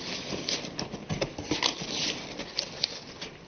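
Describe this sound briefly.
Cardboard box flaps being pulled open and folded back by gloved hands: cardboard scraping and rustling against packing paper, with many small clicks and a few sharper knocks.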